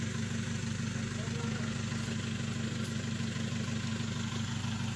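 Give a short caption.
A vehicle engine running loud and steady during a tow of a loaded lorry stuck in mud.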